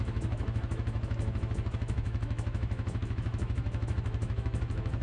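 Quad ATV engine running steadily at low revs with an even, fast pulse, about eight beats a second, as the quad crawls up a steep mud wall.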